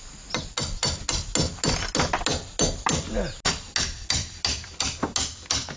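A hammer striking the timber frame of a wooden hut, a rapid, even run of sharp knocks at about four to five blows a second, starting about half a second in.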